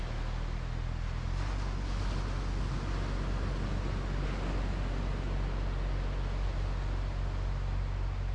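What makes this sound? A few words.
wind and surf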